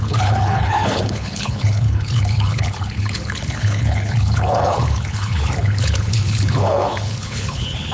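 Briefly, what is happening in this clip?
Water trickling and splashing as it is poured from a plastic jar onto a young elephant's trunk, over a steady low hum.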